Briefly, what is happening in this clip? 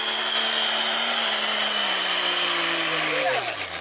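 Turbo-diesel engine of a Dodge Ram pickup under full throttle pulling a sled, with a high turbo whistle over the engine note. Its pitch climbs slightly.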